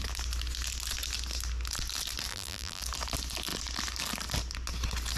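Foil wrapper of a Magic: The Gathering draft booster pack crinkling and tearing as it is pulled open by hand: a dense run of crackles, thickest in the middle, with one sharper snap about two seconds in.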